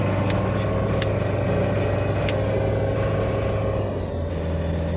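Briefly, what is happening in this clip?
Single propeller engine of a light aircraft running steadily on the ground after start-up, heard from inside the cockpit.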